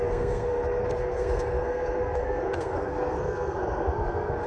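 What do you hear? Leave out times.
Onewheel self-balancing electric board's hub motor whining with one steady tone while cruising, over a low rumble from its tyre on asphalt.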